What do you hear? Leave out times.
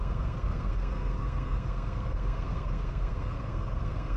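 Royal Enfield motorcycle engine running steadily, with a heavy low rumble.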